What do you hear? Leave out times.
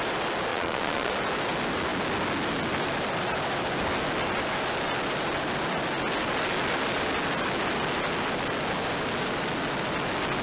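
Steady rushing noise of a helicopter in flight, heard from aboard: rotor wash and wind blowing over the microphone, with no distinct engine note.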